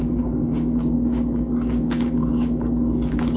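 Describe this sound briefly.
A person chewing a mouthful of Doritos tortilla chips loaded with taco toppings: close, irregular crunching throughout, over a steady low hum.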